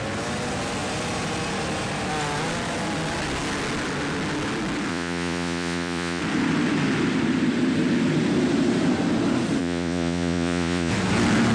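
Several motocross bikes revving hard as a pack, their engine notes rising and falling. The sound gets louder about six seconds in as the bikes accelerate away.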